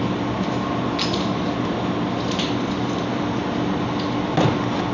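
Steady hum of room tone with a few faint clinks, and a single sharp knock about four seconds in.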